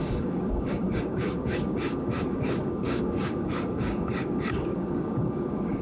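A pencil sketching on paper: a faint run of quick, light scratching strokes, about four a second, which stops a little over four seconds in.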